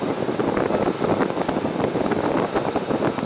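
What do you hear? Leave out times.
Gusty wind buffeting the microphone over the steady running noise of an Amtrak Pacific Surfliner bilevel train standing at the platform.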